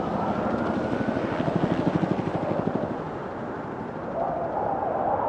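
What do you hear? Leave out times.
City ambience: a steady rumble of traffic with distant sirens wailing, their pitch slowly rising and falling and overlapping.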